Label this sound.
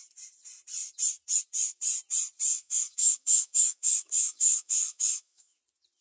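nestling birds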